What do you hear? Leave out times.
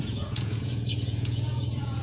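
Birds chirping in short, faint calls over a steady low mechanical hum.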